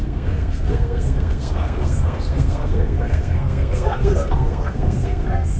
South Devon Railway, Staverton, Totnes, UK - Steam Train Ride on the South Devon Railway.
Steam train journey between Buckfastleigh and Staverton. The sharp snapping sound is the guard clipping tickets. There is also the sound of the creaking carriage and an occasional hoot of the engines whistle. Recorded on a Zoom H5